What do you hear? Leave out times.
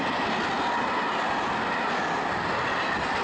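Freight wagons rolling past close by: a loud, steady clatter of steel wheels on rail, with a faint wavering high squeal from the wheels.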